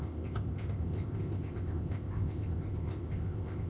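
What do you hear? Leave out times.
Electric pottery wheel running with a steady hum, with faint scratching and rubbing of clay and tools against the spinning piece.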